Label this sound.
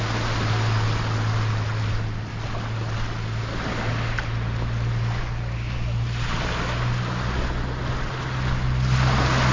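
waves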